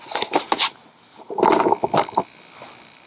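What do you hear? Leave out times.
Handling noise of a camera being picked up and moved: rustling with sharp clicks and knocks in a few irregular clusters.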